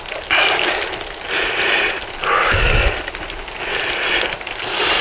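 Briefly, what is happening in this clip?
Footsteps and clothing rustle of hikers climbing a wet, rocky mountain path.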